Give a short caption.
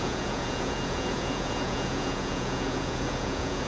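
Steady, loud ramp noise: a Kalmar TBL190 pushback tug idling with an Airbus A330's nose gear in its cradle, under a jet-like aircraft whine. A thin, fast-pulsing high tone runs through it.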